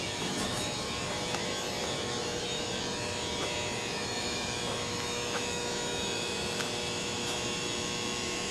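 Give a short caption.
A steady hum and buzz, with a few faint knocks.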